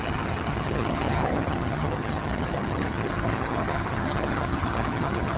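Small creek water running steadily over a shallow riffle, a continuous rushing hiss, with faint high ticking.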